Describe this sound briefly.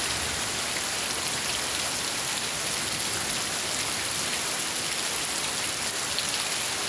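Heavy tropical rain falling steadily: a dense, even hiss of rain that does not let up.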